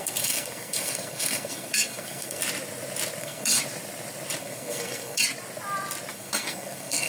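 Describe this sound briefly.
Metal spatula stirring and tossing noodles in a sizzling aluminium wok.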